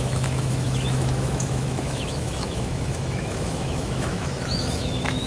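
Horses eating hay off the ground: scattered soft crunches and rustles as they pull and chew. A bird chirps about four seconds in, over a low hum.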